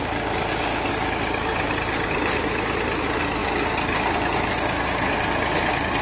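Massey Ferguson 240 tractor's three-cylinder diesel engine running steadily at constant speed, driving a tubewell pump through a flat belt and pulleys.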